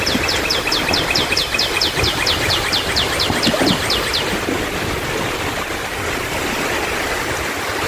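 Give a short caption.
Shallow sea water washing in over a flat shore, a steady rushing wash with a few small splashes.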